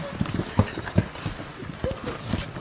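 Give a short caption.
Footsteps and scuffing of many hikers shuffling down a dirt trail, with irregular knocks of boots and gear, under indistinct background chatter.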